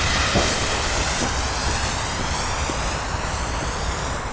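Lit fireworks fuse hissing steadily as it burns and spits sparks, with a low rumble underneath.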